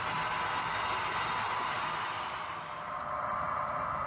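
A steady hiss that sinks lower about three seconds in, with a faint thin high tone in the last second.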